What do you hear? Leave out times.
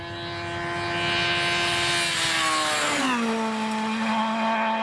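Rally car engines at high revs on a special stage. The first car passes with a dense rush of engine and road noise and a few sharp cracks.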